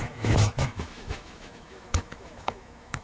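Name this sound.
camera handling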